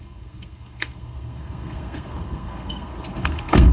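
A click about a second in and rustling movement, then a Mitsubishi ASX car door shut with a single loud thump near the end.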